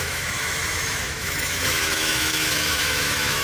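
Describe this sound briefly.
Hammer drill set to hammer mode, boring into the concrete steps for a railing post's anchors: a steady motor whine over a dense rattling hiss.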